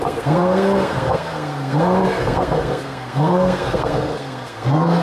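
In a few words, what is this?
car engine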